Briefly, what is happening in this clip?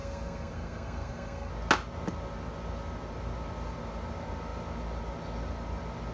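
Steady hum of a running fan or small motor.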